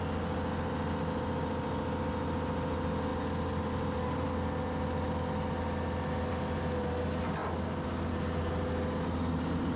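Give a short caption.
Daewoo Solar S300LC-V crawler excavator running: a steady diesel engine drone with hydraulic whining tones that shift in pitch now and then as the machine works. Its steel tracks are moving through wet mud.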